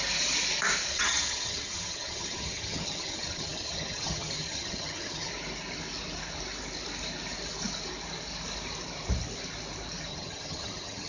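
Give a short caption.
Food stir-frying in a wok.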